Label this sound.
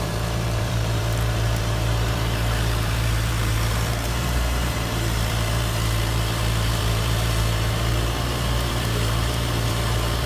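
conveyor motor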